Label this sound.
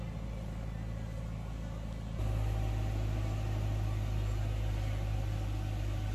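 backhoe loader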